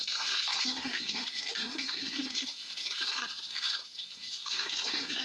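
Water running from a tap and splashing onto a smouldering bundled-stick torch and into a bucket of water, dousing it to put it out completely. The flow sound eases briefly about three and a half seconds in.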